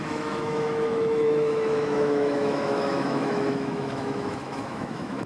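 A vehicle's engine drone that swells and slowly drops in pitch as it goes by, then dies away about four and a half seconds in.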